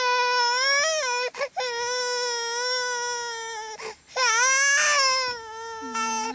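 A baby crying in three long wails, each held on a steady pitch with a short catch of breath between them; a lower voice sounds under the cry near the end.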